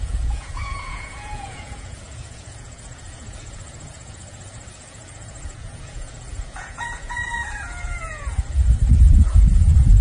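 A rooster crowing twice, a short crow about half a second in and a longer, multi-part cock-a-doodle-doo near the end, both falling in pitch at the close. A loud low rumble sets in just before the end.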